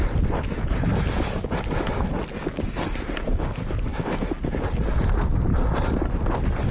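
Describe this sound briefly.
Hoofbeats of a ridden three-year-old gelding moving over dry grass and a dirt track: a run of irregular footfalls.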